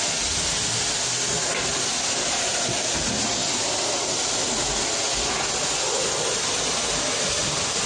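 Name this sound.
hiss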